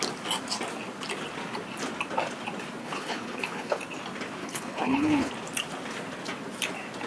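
Steady rain falling, with irregular sharp ticks and the sounds of a man chewing and handling a mung bean and potato pancake with chopsticks. A short hummed 'mm' about four and a half seconds in.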